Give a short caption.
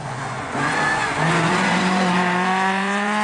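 Rally car engines at full throttle on a tarmac stage: a Volkswagen Polo rally car accelerates hard past.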